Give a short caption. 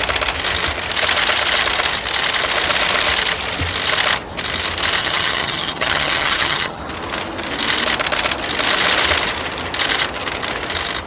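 Several camera shutters firing in rapid continuous bursts, overlapping into a dense clatter with a few brief lulls.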